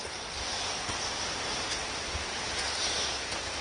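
Footsteps on stone trail steps and light rustling from the moving camera, over a steady faint outdoor hiss, with a few soft low thuds and a small click about two seconds in.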